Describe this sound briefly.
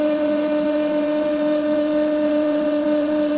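Electric mini loader's hydraulic system whining at a steady pitch while it drives an 8-inch hydraulic auger into the ground.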